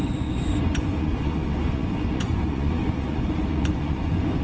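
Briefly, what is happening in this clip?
Aeon Mira 7 CO2 laser cutter running a cut: a steady machine hum with light ticks.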